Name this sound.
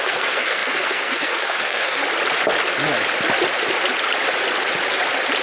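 stream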